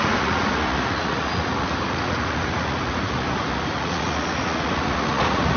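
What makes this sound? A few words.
tram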